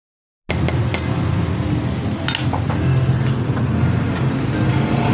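A spoon clinking a few times against a plastic cup as it stirs a sauce, over a steady low hum. The sound drops out for under a second at the start.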